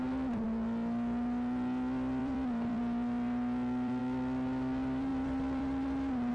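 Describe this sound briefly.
Onboard sound of a Formula Two car's turbocharged four-cylinder engine at racing speed.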